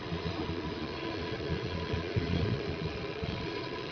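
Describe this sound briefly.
Doosan DX225LCA crawler excavator working.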